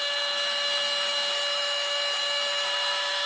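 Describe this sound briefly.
CNC router milling soft florist's foam: a very loud, steady whine of several high tones from the spindle and drives over a hiss as the bit carves the foam.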